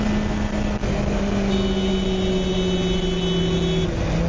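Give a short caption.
Motorcycle engine running at a steady cruise under wind noise, its pitch sagging slowly as the bike eases off.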